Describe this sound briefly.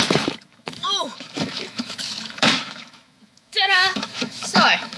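Large plastic milk bottle partly filled with water being flipped and landing on a concrete floor.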